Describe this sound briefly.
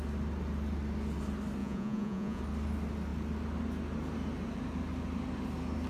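City transit bus engine heard from inside the bus, running at a low steady drone.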